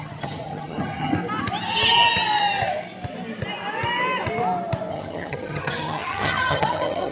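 High women's voices calling and shouting out on a volleyball court, several rising and falling calls, with scattered sharp knocks of a ball bouncing on the hard court.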